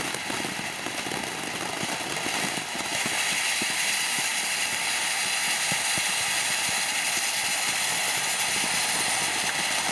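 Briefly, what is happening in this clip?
Boomer Fireworks 'Night Celebration' ground fountain spraying sparks with a steady rushing hiss and fine crackling.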